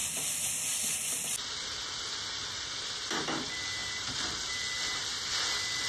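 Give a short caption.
Beef and sliced bitter melon sizzling in a hot wok while a cooking utensil stirs and scrapes through them, with scattered clicks and a few sharper knocks against the pan.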